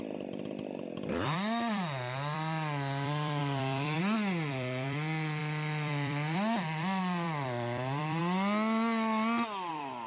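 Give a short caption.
65cc two-stroke race chainsaws running flat out through a timber cant in a three-cut race, one saw after another.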